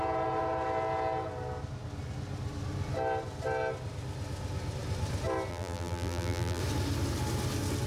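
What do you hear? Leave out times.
CSX diesel freight locomotive horn.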